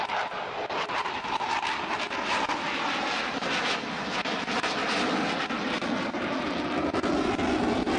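Panavia Tornado's twin Turbo-Union RB199 turbofan jet engines, a loud continuous jet roar as the jet banks past overhead, the sound deepening in pitch toward the end.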